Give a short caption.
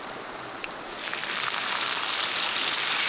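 Garlic and water spinach frying in oil in a clay pan.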